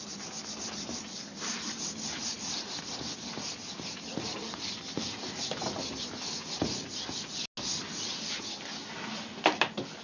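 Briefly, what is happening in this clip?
Whiteboard eraser rubbing back and forth across a marker whiteboard, wiping the writing off in quick repeated strokes.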